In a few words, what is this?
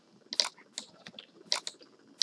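computer keyboard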